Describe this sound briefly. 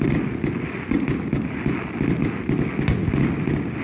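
Aerial fireworks going off in rapid succession.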